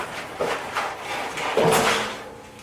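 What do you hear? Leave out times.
Stainless steel work table with chrome legs being handled and turned upright: a run of metal clanks and rattles from the frame and shelf.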